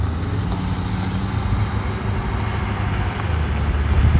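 Engine of a Ford Super Duty pickup carrying a truck camper, running at low speed as the truck rolls along a gravel road, getting louder near the end as it comes closer.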